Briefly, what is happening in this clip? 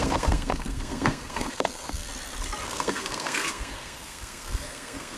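Electric mountain bike ridden over a rough, rocky trail: tyres crunching over stones, with the chain and frame clattering.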